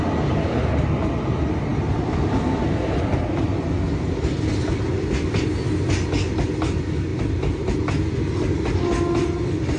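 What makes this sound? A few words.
freight train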